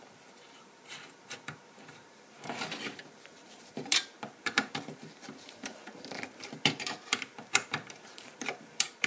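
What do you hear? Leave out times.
Irregular small clicks, taps and scrapes of a screwdriver working the metal screw terminals of a Mean Well LRS-100-24 switching power supply while power-cord wires are fastened into its L and N terminals.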